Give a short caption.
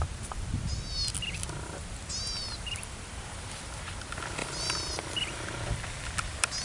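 Small single-cylinder petrol engine of a walk-behind rotary cultivator (cakar baja steel-claw tiller) running with a steady low rumble.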